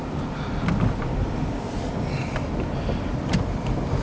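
Inside a moving car: a steady low rumble of engine and road noise, with a few faint clicks.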